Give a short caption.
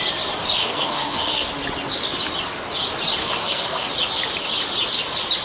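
A dense, unbroken chorus of small, high-pitched chirps from wild animals, with a few short whistled phrases standing out now and then.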